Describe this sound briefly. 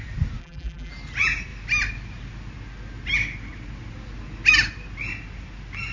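Birds calling.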